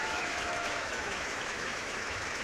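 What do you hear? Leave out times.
Spectators clapping after a six is hit in a cricket match.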